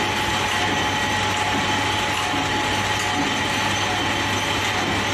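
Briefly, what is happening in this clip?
Pillow-wrap (flow-wrap) packing machine running: a steady mechanical hum with a few faint, irregular clicks.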